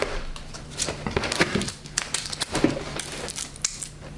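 Paper strips and tape being peeled and torn off a poster board, a run of irregular crinkling and crackling.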